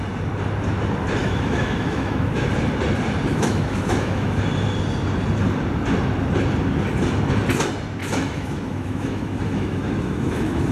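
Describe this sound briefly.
Romanian Railways passenger coaches rolling slowly past on the station track, with a steady low rumble and wheels clicking over rail joints.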